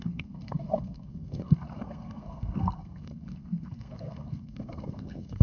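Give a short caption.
Muffled underwater noise picked up by a camera held below the surface: uneven low rumbling swells of water noise with scattered sharp clicks.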